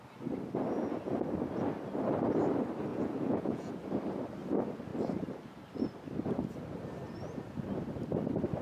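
Wind buffeting the microphone in uneven gusts, with a low rumble and several sharp thumps.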